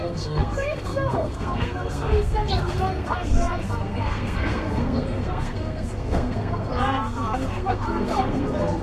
Outdoor Cafe, Croft Castle, Leominster, UK - Cafe
Voices in the courtyard near the outdoor cafe at this National Trust property in the Herefordshire countryside. MixPre 3 with 2 x Rode NT5s.
14 May 2019, ~13:00